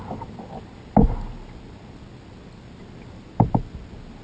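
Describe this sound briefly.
Kayak being paddled: paddle blades dipping and splashing in the water.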